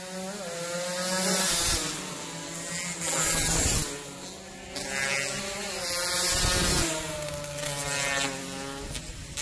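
Two-stroke 150 cc racing motorcycles passing close by one after another, each engine revving high and falling in pitch as it goes by. The loudest passes come about one and a half, three and a half and six and a half seconds in.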